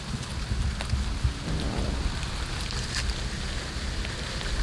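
Cat chewing raw fish: wet crunching and smacking with scattered small clicks, a few sharper crunches about three seconds in, over a low steady rumble.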